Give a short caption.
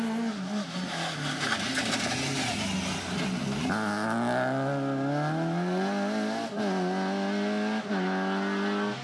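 Rally car engines driven hard, one car after another. Each engine note climbs steeply and drops back in steps as the car shifts up. Between the climbs it falls and rises again as the throttle is lifted and reapplied.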